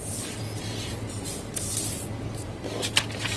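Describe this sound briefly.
A square sheet of paper being handled and folded into a triangle: scattered rustling, sliding and crinkling of the paper with a few sharp crackles, over a steady low hum.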